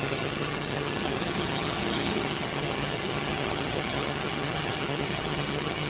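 Steady cockpit noise of a Boeing 747 taxiing, its jet engines at low taxi power: a constant rushing hum with a faint high whine and no breaks.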